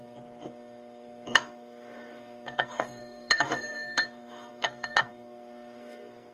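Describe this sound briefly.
Steel index plate of a dividing head being fitted onto its shaft and handled against the cast-iron body: clusters of metallic clinks and taps, some ringing briefly, over a steady low hum.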